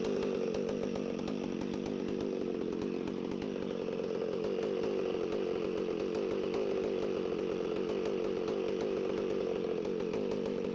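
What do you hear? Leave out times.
McCulloch Super Pro 125 vintage two-stroke chainsaw engine running steadily at idle, with no bar or chain fitted, after a full rebuild with a .030" overbore and a freshly cleaned but still gummy SDC-20 carburetor.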